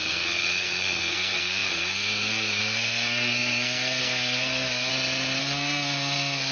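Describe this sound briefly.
STIHL MS 260 two-stroke chainsaw running and cutting through a log.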